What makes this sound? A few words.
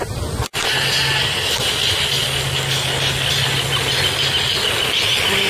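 insects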